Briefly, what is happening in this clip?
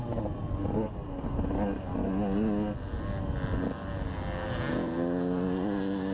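KTM 125 EXC two-stroke dirt bike engine revving hard and easing off as it is ridden over a rough trail, heard from the rider's helmet.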